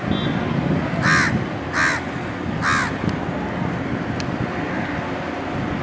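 A crow cawing three times, short harsh calls a little under a second apart, over a steady low rumble.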